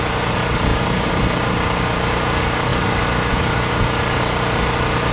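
Steady hum of a running engine or motor, even in pitch and level.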